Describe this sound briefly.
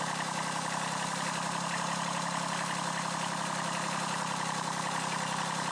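Kubota B7001 compact tractor's diesel engine running steadily.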